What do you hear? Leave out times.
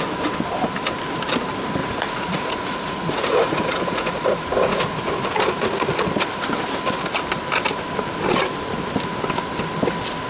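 Scattered light taps, clicks and rubbing of hands handling a small radio cabinet and a card placard on a rubber-matted workbench, a few taps sharper than the rest. A faint steady tone runs underneath.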